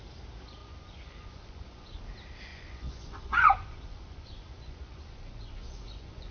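A small curly-coated dog gives one short, sharp bark about halfway through, over a steady outdoor background with faint bird chirps.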